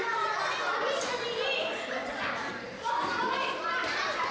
Soundscapes > Indoors
5- Vozerio crianças brincando na escola - Kids playing on school (brazilian portuguese)
Áudio gravado no Colégio Objetivo de Botafogo, na cidade do Rio de Janeiro (Rua Álvaro Ramos, n° 441) no dia 6 de outubro de 2022. Gravação originalmente feita para o documentário "Amaro: O Colégio da Memória", sobre o vizinho Colégio Santo Amaro, que fechou durante a pandemia. Crianças brincando e conversando, relativamente perto do microfone. Vozes de adultos (inspetores) aparecem ocasionalmente e há uma faxineira varrendo o chão. No final, falo que foi gravado no lugar onde as crianças estavam lanchando. Foi utilizado o gravador Zoom H1N. // Audio recorded at the Objetivo School in the Botafogo neighborhood, in Rio de Janeiro, on the october 6th, 2022. Recording originally made for the brazilian documentary feature film "Amaro: The School in Our Memory", which tells the story of the Santo Amaro School, also located in Botafogo, but closed during the pandemic. Children playing and talking, relatively close to the microphone.